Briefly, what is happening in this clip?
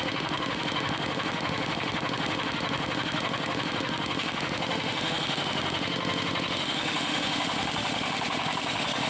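Diesel engine driving a large circular saw blade, running steadily.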